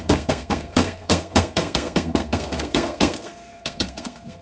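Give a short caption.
Crumpled paper towel dabbing and patting on wet acrylic paint on watercolor paper.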